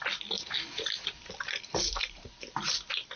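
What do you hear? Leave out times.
Close-miked eating of creamy fettuccine alfredo.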